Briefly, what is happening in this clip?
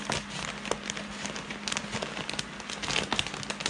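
Plastic bag of coco fiber substrate crinkling and rustling as a hand scoops loose fiber out and drops it into a glass tank.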